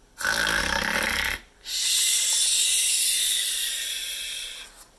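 A woman imitating a snore. One snoring in-breath lasts about a second, then a long breathy out-breath fades away over about three seconds.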